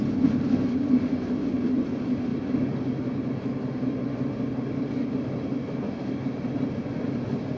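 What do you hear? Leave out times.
Berner Oberland-Bahn passenger train running along the line, heard from inside the carriage: a steady rumble with a few sharp clicks from time to time.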